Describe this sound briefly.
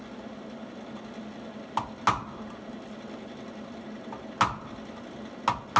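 A body hammer tapping the sheet-metal patch panel on a 1950 Plymouth fender.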